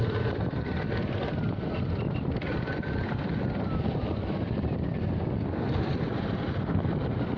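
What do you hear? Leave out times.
A steady, loud mechanical drone with hiss.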